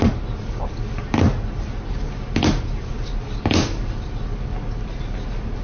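Hard plastic card holders clacking together as a stack of cased trading cards is flipped through one card at a time: four sharp clacks about a second apart, the last the loudest.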